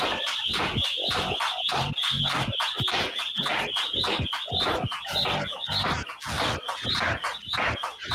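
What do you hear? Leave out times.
Jump rope skipping.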